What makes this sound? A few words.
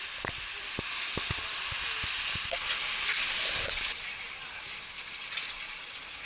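water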